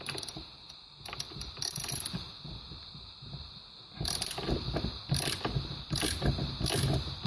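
Socket ratchet wrench clicking as it is swung back and forth on the nut of a mini lathe's tailstock handwheel shaft. There are scattered light clicks at first, then rapid, louder runs of ratchet clicks from about halfway through.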